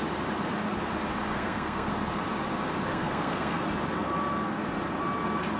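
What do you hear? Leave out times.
Heavy diesel machinery running steadily under load.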